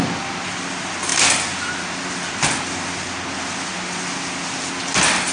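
Four separate knocks and thumps from a knife and a beef shoulder being handled on a plastic cutting board and stainless-steel counter, over a steady low hum.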